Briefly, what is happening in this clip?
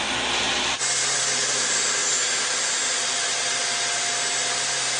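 Table saw running, its spinning blade ripping a slot into a small block of PVC trim board.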